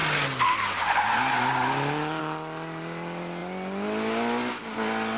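Peugeot 306 Rallye rally car taking a bend at racing speed. The engine revs drop as it brakes in, the tyres squeal about half a second in, then the engine climbs steadily as it accelerates away, with one gear change near the end.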